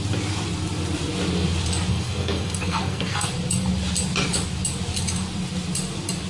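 A spatula stirring flattened rice in a kadai, with sharp clicks and scrapes against the pan about three times a second from about two seconds in, over a steady low hum.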